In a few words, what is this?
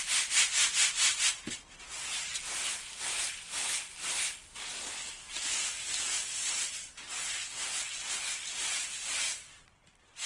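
grain sieve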